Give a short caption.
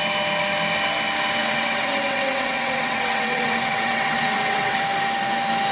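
Three-axis CNC router with an air-cooled spindle cutting letters into a wooden board: a steady high-speed spindle whine over cutting noise.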